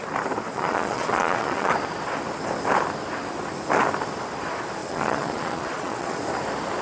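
Handheld gas torch burning with a steady hiss, its flame played over the beech wood tote of a hand plane to scorch the wood, swelling briefly several times.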